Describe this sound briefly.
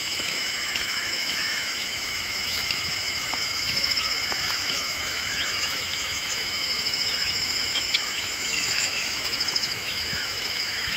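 Chorus of insects, a steady high trilling at several pitches at once, with a few faint short clicks scattered through.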